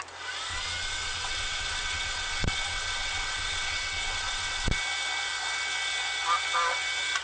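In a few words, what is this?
milling machine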